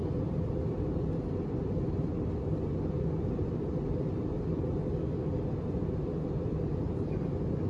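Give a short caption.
Steady in-flight cabin noise of an Airbus A321-231 airliner: an even, low-heavy rush of airflow and engine drone with no change in pitch or level.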